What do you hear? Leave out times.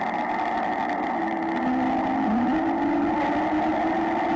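EMG loudspeaker playback of classic neuromyotonic discharges: a loud, continuous high-pitched whine like a Formula 1 car's engine, with brief drops in pitch now and then. It is the very high-rate (up to about 250–300 Hz) spontaneous motor-unit firing of neuromyotonia.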